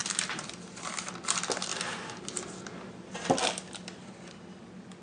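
Rustling of parchment paper and handling of a baking tray on a countertop, with a small knock about one and a half seconds in and a louder thump about three seconds in, over a faint steady hum.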